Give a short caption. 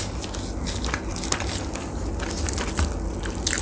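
Gloved hands tearing apart a roasted duck, with chewing: irregular small crackles and snaps as meat and skin pull away from the bones, over a low steady hum.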